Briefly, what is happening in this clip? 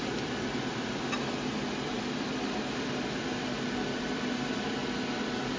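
Yoder YS1500 pellet smoker running at cooking temperature, its fan giving a steady low hum.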